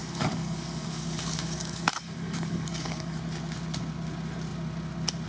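A vehicle engine idling steadily, with a few sharp cracks and light crackling from a stick prodding frozen mud and brush.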